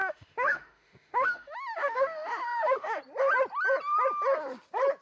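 Dogs barking in quick, high-pitched yelping calls, one after another, at a squirrel up in the tree.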